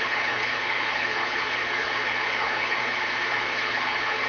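Steady static hiss from a Tram Titan II CB base station's speaker between transmissions, over a steady low hum.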